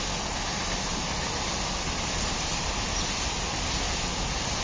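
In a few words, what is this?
train horn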